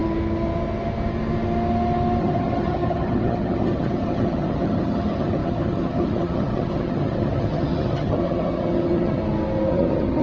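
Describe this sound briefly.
Solaris Trollino 12M trolleybus's Emit STDa 280-6B electric traction drive whining over road rumble. Its pitch rises slowly as the trolleybus gathers speed, holds.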